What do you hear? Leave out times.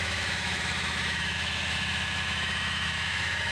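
Cordless drill running steadily with a hole saw grinding into the drywall ceiling, its motor note shifting a little as it bears down. The cut is slow because the hole saw isn't carbide.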